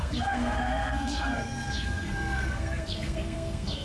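A rooster crowing, one long drawn-out call lasting nearly three seconds, with small birds chirping in short high notes throughout.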